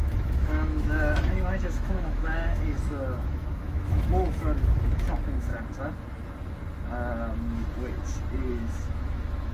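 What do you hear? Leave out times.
Steady low rumble of a bus's engine and running gear heard from inside the moving bus, with indistinct voices talking throughout.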